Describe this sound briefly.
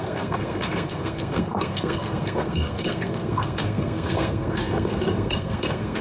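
Close-up eating sounds: noodles and soup slurped and chewed, with chopsticks clicking irregularly against a ceramic bowl.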